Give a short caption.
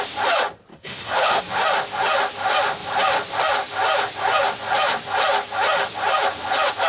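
Graco airless paint sprayer running while spraying, its pump pulsing fast and regularly under a steady pitched whine. The sound cuts out abruptly several times.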